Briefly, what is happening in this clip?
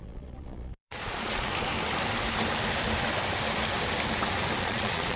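Rainwater pouring down through a street storm drain grate.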